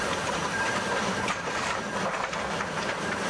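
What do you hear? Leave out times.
Ruston Proctor steam excavator working, its steam engine hissing steadily while it hoists the loaded dipper.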